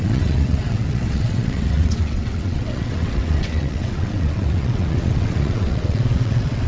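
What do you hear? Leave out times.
Street-market ambience dominated by motorbike and scooter traffic, a steady low hum of engines passing along the street.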